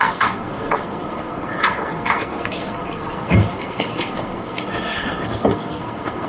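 Cotton swab scrubbing a laptop logic board to clean off moisture corrosion, heard as faint scratching with scattered small ticks and one louder knock a little past the middle.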